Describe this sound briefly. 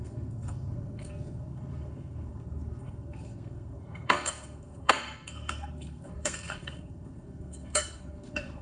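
Someone eating thick instant noodles: chewing and slurping, with chopsticks and a metal spoon clicking against a white ceramic bowl.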